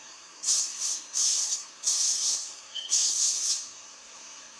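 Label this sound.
spray can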